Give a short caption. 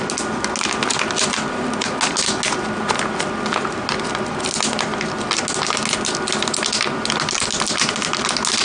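Metallized anti-static shielding bag crinkling in the hands as a circuit board is worked out of it: irregular crackles, with a couple of quieter gaps.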